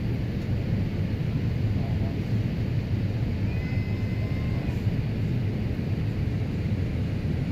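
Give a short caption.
Steady low rumble of airflow and engines inside a Boeing 787 Dreamliner's cabin on approach with flaps extended.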